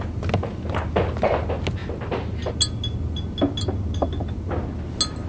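Soft footsteps, then a spoon clinking lightly against a glass several times, stirring a drink.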